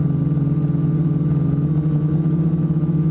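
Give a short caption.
Multicopter's electric motors and propellers buzzing loudly at close range, a steady pitched hum that wavers slightly in pitch as the throttle changes.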